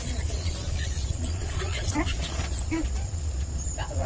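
High-pitched squealing from long-tailed macaques, which stops about two and a half seconds in.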